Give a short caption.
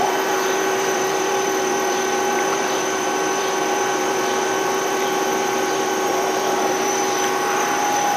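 Kia Turn 15 CNC turning center running, a steady machine hum and whine made of several steady tones over a haze of noise.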